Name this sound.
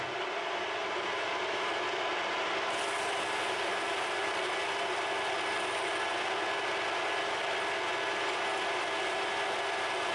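lathe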